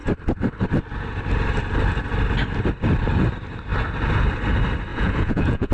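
Honda SP125 motorcycle's single-cylinder engine running while riding, under frequent irregular bursts of wind buffeting on the microphone.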